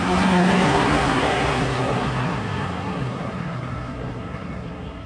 Jilin Rd., Taitung City - In front of the convenience store
Birds singing, Traffic Sound, In front of the convenience store
Zoom H2n MS+XY